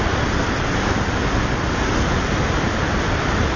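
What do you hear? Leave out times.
Steady wind rush on the microphone of a camera riding on a moving 2005 Honda VFR800 motorcycle, with the bike's running and road noise underneath.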